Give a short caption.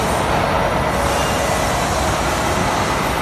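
Steady workshop machinery noise, an even rumble and hiss with no distinct strokes, from the ultrasonic welding machine standing idle with its horn raised while the mesh is handled.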